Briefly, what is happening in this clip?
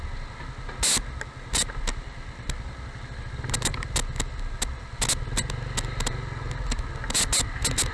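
Motorcycle engine running at low speed, heard from a helmet camera, with frequent short sharp crackles on the microphone.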